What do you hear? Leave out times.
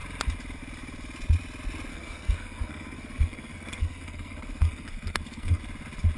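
Dirt bike engine revving up and easing off as the bike climbs over rocks on a single-track trail.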